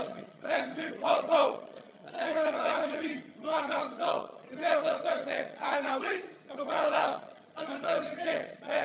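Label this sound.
group chant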